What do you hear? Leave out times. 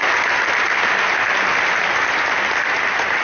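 Large stadium crowd applauding, starting suddenly and slowly dying down.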